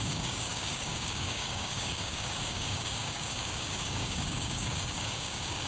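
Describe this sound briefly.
Steady rain-like hiss, with several short low rumbles.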